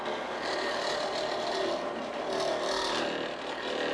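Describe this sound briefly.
Wood lathe running while a curved-shaft hollowing tool cuts inside a spinning wooden ball, taking light finishing passes to smooth the inner wall.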